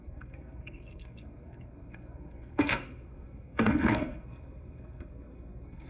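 Two brief handling noises about a second apart, the second slightly longer, over a quiet background.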